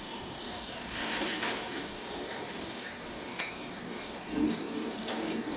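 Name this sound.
cricket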